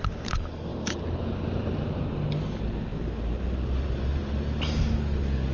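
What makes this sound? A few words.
vehicle engine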